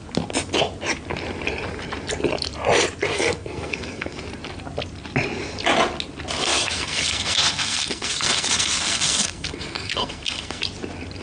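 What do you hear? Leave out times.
Close-up mouth sounds of eating a grilled jumbo oyster in sweet chili garlic sauce: wet chewing, lip smacks and clicks.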